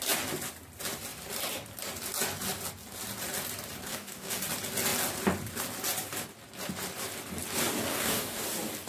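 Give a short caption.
Plastic packaging rustling and crinkling unevenly as it is handled and a punching bag is pulled out of it.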